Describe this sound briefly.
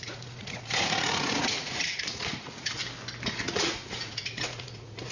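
Cardboard boxes being handled and shifted against one another: several short scraping, rustling spells with light knocks and clicks.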